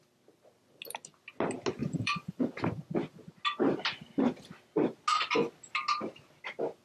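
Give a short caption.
A person moving about: a few light clicks.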